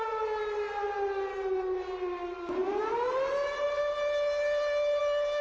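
A siren-like wailing tone. It slides slowly down in pitch for about three seconds, then swoops back up and holds steady.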